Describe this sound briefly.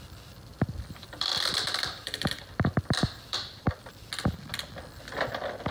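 Hard plastic toy fire truck being handled: a series of sharp clicks from its buttons being pressed and from the truck being tipped and set down.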